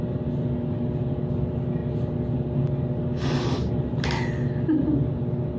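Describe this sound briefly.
A woman crying quietly.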